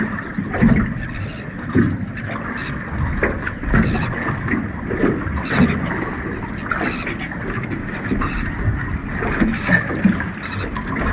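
Water slapping and lapping against a small boat's hull, with irregular knocks and splashes.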